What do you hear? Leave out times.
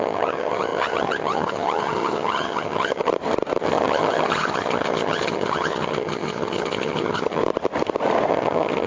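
Fireworks going off in a dense barrage: continuous hissing and crackling from ground fountains and low bursts.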